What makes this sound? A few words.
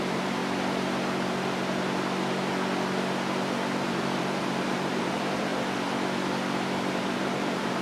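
machine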